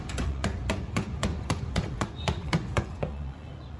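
A quick run of sharp knocks, about four a second, as an upturned plastic ice-cream tub is tapped to shake the frozen block out into a metal pot. The knocks stop a little over three seconds in.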